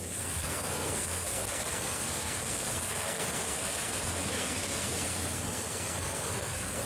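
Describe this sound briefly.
Small waves breaking and washing up a sandy beach.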